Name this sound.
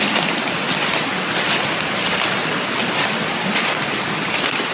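stream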